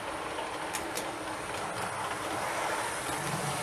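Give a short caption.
OO gauge model train running along the track.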